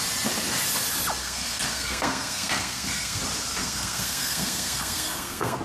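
Factory machinery at work: a steady hiss with a few sharp knocks, clanks at irregular intervals, the hiss dying away shortly before the end.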